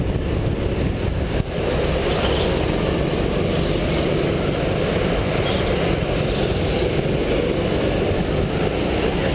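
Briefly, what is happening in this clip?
Racing go-kart running steadily at speed around a track, heard from a camera mounted on the kart: a loud, constant engine and chassis din.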